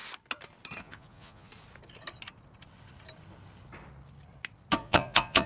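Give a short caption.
Metal tools and car parts clinking and knocking in scattered sharp clicks.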